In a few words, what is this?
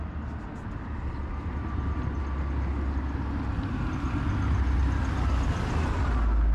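car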